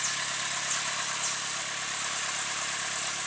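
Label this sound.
airplane engine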